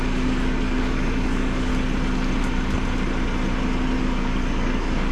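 Vehicle engine idling steadily, a constant low hum.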